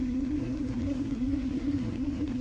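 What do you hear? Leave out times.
Brushless electric motor and propeller of an RMRC Strix Strato-Surfer FPV flying wing buzzing at a steady pitch in cruising flight, heard from the onboard camera. Wind rumbles on the microphone underneath.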